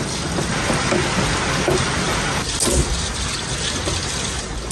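A few light clicks and taps from a screwdriver and hands working at a solar inverter's wiring terminals, with one louder sharp clack about three seconds in.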